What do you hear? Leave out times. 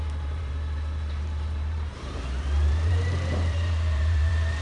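CNG-powered Labrie ZR side-loader garbage truck pulling away and accelerating.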